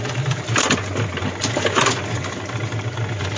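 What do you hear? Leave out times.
Small fishing boat's outboard motor idling with a steady low pulsing hum.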